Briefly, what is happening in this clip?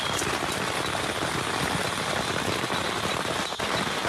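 Heavy rain falling steadily, with many sharp individual drop hits.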